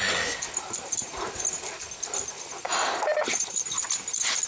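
Dog playing in sand, with faint scattered rustling and one short falling cry a little past three seconds in.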